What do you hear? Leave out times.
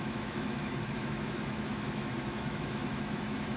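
Fire engine's diesel engine running steadily with a constant hum.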